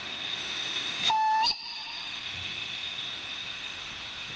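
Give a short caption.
Narrow-gauge steam locomotive hissing steam steadily while shunting.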